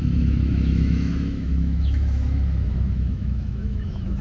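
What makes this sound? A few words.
engine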